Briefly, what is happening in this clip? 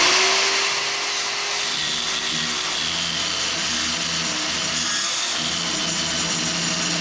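Handheld metal-cutting circular saw cutting through the flange of a steel beam: a few knocks of handling.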